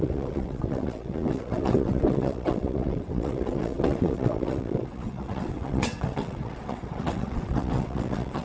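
MEMU electric multiple-unit train pulling into a station, heard from an open coach door: a steady rumble with wheels clattering over rail joints and points.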